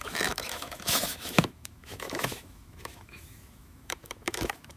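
Handling noise from a camera being picked up and repositioned on its stand: rustling and scraping against the microphone, with a few sharp knocks, the loudest about one and a half seconds in.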